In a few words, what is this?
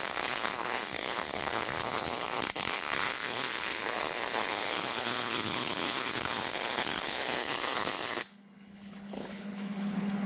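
welder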